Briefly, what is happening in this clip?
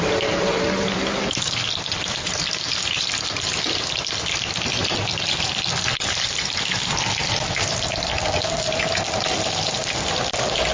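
Breaded vegetable rissoles deep-frying in hot oil in a pan.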